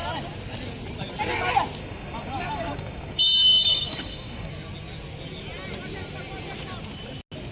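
Voices calling out across a football pitch, then one short, shrill referee's whistle blast about three seconds in, the loudest sound here.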